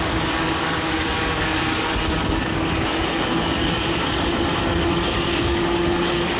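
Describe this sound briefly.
Comer 50cc two-stroke kart engine running at racing revs, heard from on board over wind and tyre noise.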